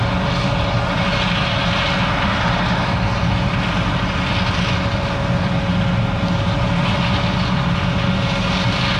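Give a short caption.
John Deere 9550 combine running steadily while harvesting corn.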